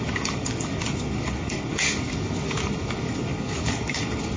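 Plastic tubing and connectors of a CRRT blood-line set being handled and fitted into the machine's guides: scattered light clicks and rattles, with one sharper click about two seconds in, over a steady low hum.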